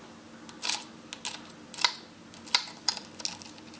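A spoon cracking the hard caramelized sugar crust of a crème brûlée in a ceramic ramekin: a series of about seven sharp, brittle cracks and taps starting about a second in.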